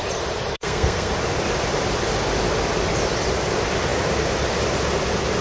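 Steady outdoor rushing noise with no distinct events. It cuts out for an instant about half a second in, then carries on a little fuller in the low end.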